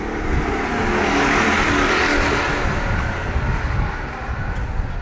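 A motor vehicle passing close by on a narrow street: its engine and tyre noise swells to a peak about two seconds in, then fades away.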